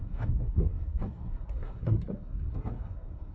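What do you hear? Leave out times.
Wind rumbling on the microphone and small waves lapping against the boat hull, with scattered light knocks and clicks.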